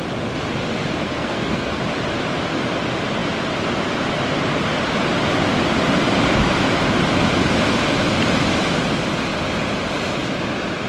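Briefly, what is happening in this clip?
Sea surf washing against a rocky shore.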